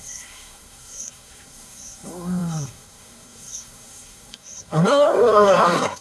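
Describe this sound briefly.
Lion roaring.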